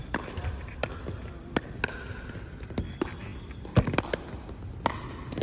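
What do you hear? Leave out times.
Pickleball rally.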